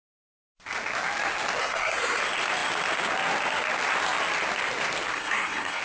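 Recorded crowd applause, many hands clapping at once. It starts suddenly about a second in and fades away near the end.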